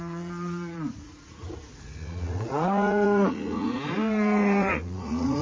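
Beef cows mooing: about four long moos, one after another and partly overlapping, the loudest about two and a half seconds in.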